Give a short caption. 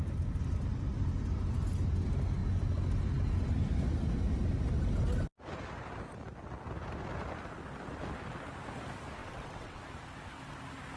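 Car on the move.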